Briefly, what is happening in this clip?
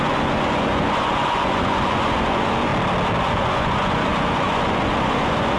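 Briggs & Stratton LO206 single-cylinder four-stroke kart engine running at racing speed, heard from onboard the kart, loud and steady throughout.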